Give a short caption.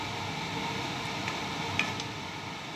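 Thick cooked sauce poured and scraped from a pan into a blender jar, with scattered sharp taps of spoon on pan and jar over a steady hiss.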